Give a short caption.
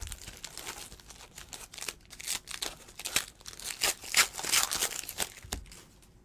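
Foil trading-card pack wrappers crinkling and tearing as packs of 2017-18 Panini Contenders basketball cards are ripped open and the cards handled.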